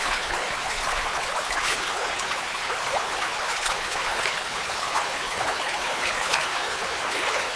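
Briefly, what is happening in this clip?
Steady rush of river water running over a riffle.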